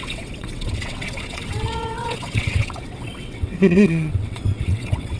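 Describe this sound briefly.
Water trickling and splashing in a small inflatable paddling pool as a toddler pours water from a bottle over his head.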